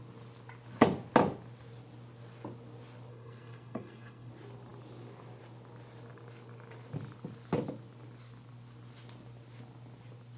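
Soft, scratchy strokes of a pet brush through a Bengal cat's coat over a steady low hum. Two pairs of sharp knocks, about a second in and about seven and a half seconds in, are the loudest sounds.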